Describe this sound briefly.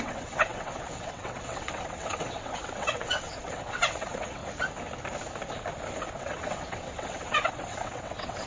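Many caged laying hens clucking together in a steady low chorus.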